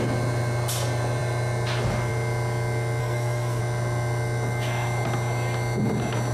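Air infiltration test unit's internal pump running with a steady hum, pulling air against the window chamber to hold the test pressure at about 0.3 inches of water. A few soft knocks, the loudest about five and a half seconds in.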